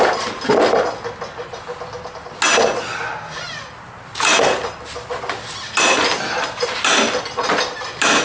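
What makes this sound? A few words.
tire changer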